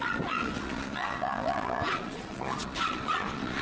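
Dogs barking and yipping in a string of short calls, repeated irregularly every half second to a second.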